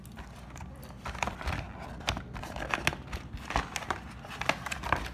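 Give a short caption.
Clear plastic blister packaging and the cardboard box of a toy set crinkling and clicking as hands handle and open them, in many small irregular crackles.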